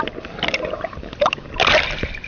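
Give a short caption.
Water sloshing and gurgling around a GoPro as it rises from underwater through the surface.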